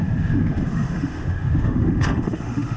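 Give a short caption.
Muffled underwater water noise picked up by a submerged camera moving through lake weeds.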